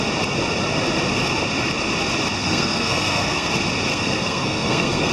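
Steady loud rushing of water pouring down a rock waterfall chute.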